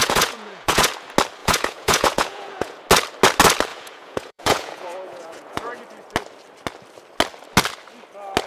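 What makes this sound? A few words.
rifle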